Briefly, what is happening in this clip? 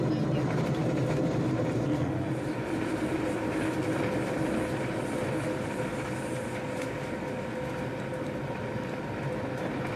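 Regional diesel multiple unit running at speed, heard from inside the carriage.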